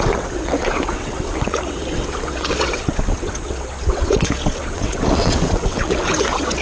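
Wind buffeting the microphone with a steady low rumble, over scattered light clicks and ticks from a spinning reel and rod being handled while a hooked channel catfish is played and tired out.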